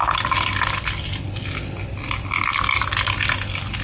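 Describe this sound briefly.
Freshly boiled water poured slowly onto coffee grounds in a paper filter.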